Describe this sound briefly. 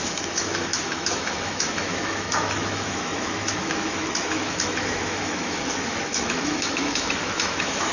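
Irregular light clicks and taps from hands working a hot bar bonding machine's camera and fittings, over a steady low machine hum.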